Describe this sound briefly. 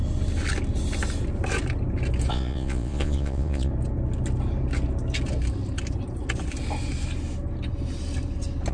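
Steady low rumble of a car heard from inside the cabin, with scattered short clicks, crinkles and scrapes of takeout containers being handled during eating.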